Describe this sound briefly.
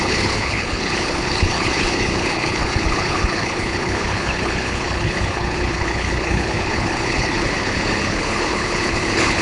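Rental go-kart's small engine running steadily under racing load, heard on board.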